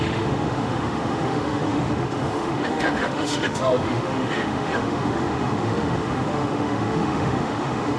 on the way to death valley, eskimo mit sonnenbrand
CA, USA